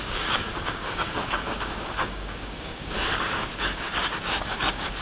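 Close-miked scratching and rubbing sounds of haircut ASMR, made in many short strokes, with louder brushing bursts in the second half.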